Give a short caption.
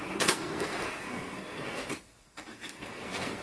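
A large, hard block of cured expanding foam being turned around on a wooden tabletop, scraping and rustling against the table and the hands in several bouts.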